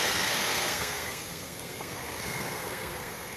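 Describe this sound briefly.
Rough Black Sea surf left by a storm, breaking and washing up a pebble beach, with wind.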